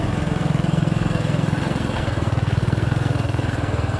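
A small motorbike engine running steadily at low speed, an even low putter with no change in pitch.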